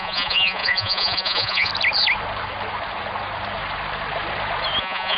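European goldfinches twittering: a quick run of high, tinkling chirps and short gliding notes for the first two seconds or so, then a few single calls near the end, over a faint steady hiss.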